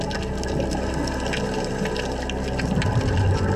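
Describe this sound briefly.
Underwater ambience picked up by a dive camera.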